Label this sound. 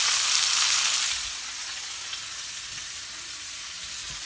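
frying meat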